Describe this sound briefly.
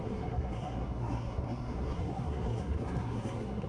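MAN Lion's City Hybrid bus under way, its MAN D2066 10.5-litre straight-six diesel and ZF Ecolife automatic gearbox running steadily with a steady whine over the engine note and light rattles.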